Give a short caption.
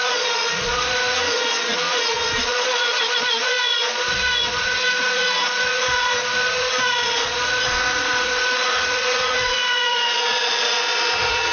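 Table-mounted router spinning a bearing-guided flush-trim bit with a steady high whine, while wood is fed past and trimmed against a template.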